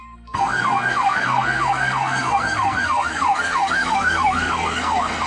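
Ambulance siren in fast yelp mode, a rising-and-falling wail repeating about three times a second over a low vehicle rumble. It starts abruptly about half a second in.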